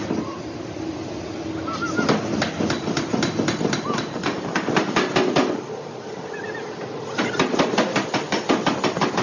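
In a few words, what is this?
hammering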